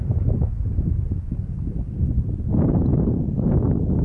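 Wind buffeting the microphone, a low rumble that grows stronger about three seconds in.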